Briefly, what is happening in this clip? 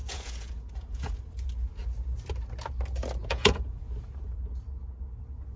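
Scattered knocks and clicks of things being handled, with stretches of rustling, over a low steady rumble.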